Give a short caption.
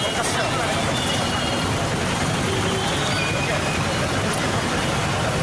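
Steady road traffic noise, with the voices of a crowd standing close by mixed in.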